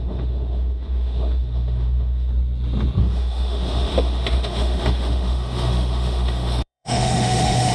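Outboard engine of a motorboat running steadily under wind noise. The sound cuts out for a moment near the end, then comes back with a changed tone.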